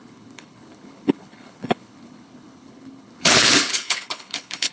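WE Glock 26 gas blowback airsoft pistol firing about three and a half seconds in: a loud first report, then a quick string of sharper shots for over a second. Before that, only a few faint handling clicks.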